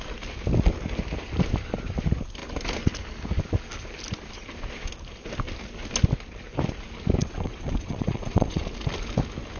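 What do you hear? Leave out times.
Mountain bike descending a dirt singletrack: tyres rolling on dirt, with irregular knocks and rattles from the bike going over bumps and roots, and wind rushing over the microphone.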